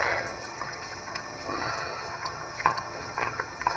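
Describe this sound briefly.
Soft rustling and scattered small clicks close to the microphone from a furry pet moving about, over a faint steady hum.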